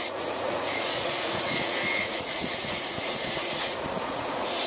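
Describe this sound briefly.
Wire wheel on a bench grinder spinning, with a metal multi-tool held against it to strip the paint back to bare metal: a continuous scratchy brushing that swells and eases as the tool is pressed and turned.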